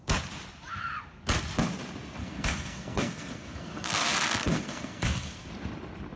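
Aerial fireworks bursting overhead: about seven sharp bangs in a ragged string over five seconds, with a short hissing rush midway through.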